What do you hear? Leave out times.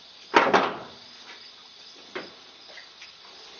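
Steady faint high chirring of crickets, with scattered light clicks and knocks of tack while a horse is bridled.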